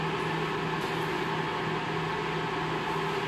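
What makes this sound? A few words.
machine hum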